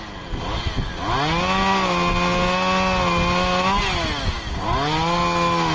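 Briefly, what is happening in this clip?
Chainsaw running at working revs, its pitch rising and falling as it is pushed into the wood.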